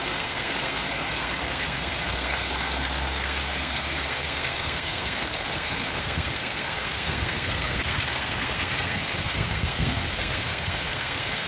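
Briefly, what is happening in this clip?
Heavy rain falling steadily on a zinc roof and the ground, with runoff pouring off the roof edge.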